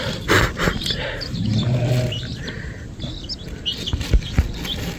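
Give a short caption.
Black francolin chicks pecking and scratching in loose soil, with scattered small rustles and clicks and a few faint short chirps.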